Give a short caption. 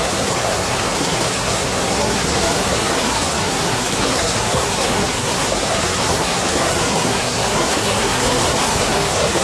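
Small river flowing, water trickling over rocks in a steady, even rush.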